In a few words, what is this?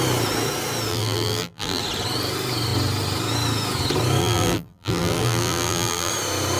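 hole saw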